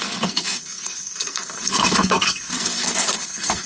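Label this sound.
knocking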